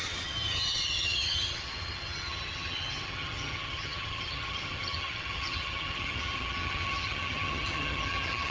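SNCF TER regional multiple unit approaching along the track, its running noise steady with a high whine. About five seconds in, a rhythmic low pulsing sets in, about two a second, as it draws nearer.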